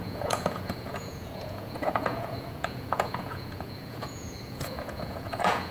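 Small plastic LEGO bricks being handled and pressed together: scattered faint clicks and taps, with one sharper click about five and a half seconds in as a slope piece is snapped onto the sofa.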